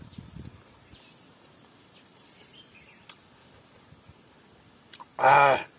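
Steady high insect drone, like crickets, with faint bird chirps; a few low handling thuds about the first second. Near the end a man gives one short, loud closed-mouth "mmm" hum.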